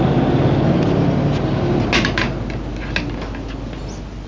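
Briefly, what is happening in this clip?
A car passing along the street.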